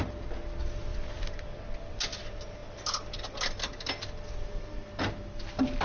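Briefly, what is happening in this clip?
Metal clanking and rattling of a tilting cattle hoof-trimming crate as a cow is brought in and strapped.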